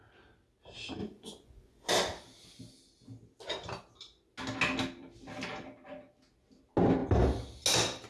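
Scattered knocks and clunks of plumbing fittings and a wrench being handled at a toilet's water supply connection. A loud knock comes about two seconds in, lighter taps follow, and a cluster of three loud clunks comes near the end.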